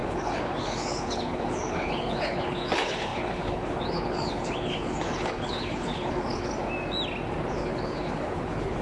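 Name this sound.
birds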